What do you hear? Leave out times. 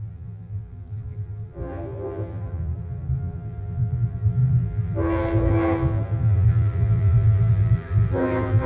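Freight train passing.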